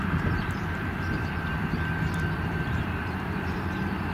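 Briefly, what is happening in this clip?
A diesel locomotive's engine running steadily as it slowly pushes a rake of passenger carriages through yard points and curves, with a steady high-pitched whine over the low engine hum and scattered light clicks of wheels on the rails.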